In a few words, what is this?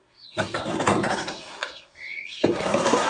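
hoe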